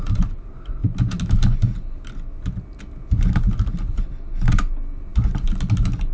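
Computer keyboard being typed on in short, irregular runs of keystrokes with brief pauses between them.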